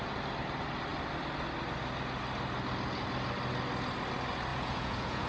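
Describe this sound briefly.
Diesel multiple-unit train standing at a station platform with its underfloor diesel engine idling in a steady drone.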